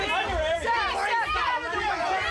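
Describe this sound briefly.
Several voices calling out and talking over one another at once, a steady chatter of people shouting to someone posing for photographs.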